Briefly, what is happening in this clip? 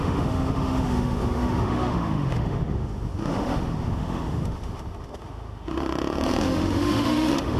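Suzuki 450 motocross bike's four-stroke single-cylinder engine revving up and down under hard riding, its pitch climbing repeatedly and falling off the throttle, heard from the rider's helmet camera.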